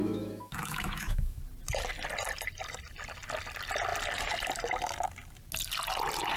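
Milk pouring from a carton into a glass, a faint, uneven splashing stream.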